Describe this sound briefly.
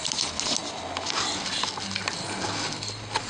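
Kittens pouncing and scrambling after a feather wand toy on a wooden floor.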